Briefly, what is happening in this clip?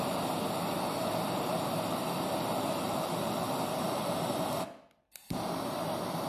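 Hotery HZ-8389 MAPP-type hand torch burning LPG: a steady, loud hiss of the flame as it heats an aluminium tube joint for brazing.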